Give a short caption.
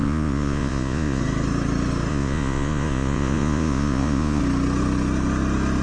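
Poulan riding lawn mower's engine running as the mower is driven across snow.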